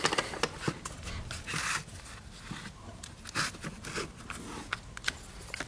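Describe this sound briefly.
Laminate plank being handled on a laminate floor.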